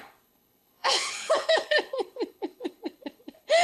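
A woman laughing in a fast run of short 'ha-ha' pulses, each falling in pitch, ending in a longer drawn-out sound. It opens with one sharp smack just before the laughter.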